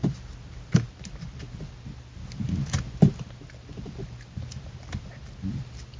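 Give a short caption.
A child nibbling a sheet of edible paper: a few soft, sharp clicks and small bites, spread out.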